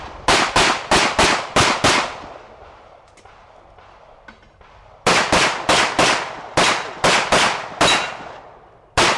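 Handgun shots fired in rapid strings of about three shots a second, with short pauses between strings while the shooter moves or reloads, as in an IPSC practical shooting stage. Each shot is a sharp, loud bang with a brief echo.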